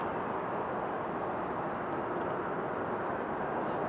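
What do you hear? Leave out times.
Steady hum of road traffic from an elevated highway.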